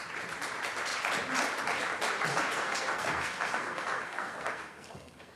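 Audience applauding faintly, dying away about four and a half seconds in.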